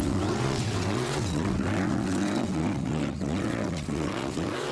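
Off-road rock-climbing buggy's engine revving hard as it climbs a steep dirt slope. Its pitch rises and falls again and again.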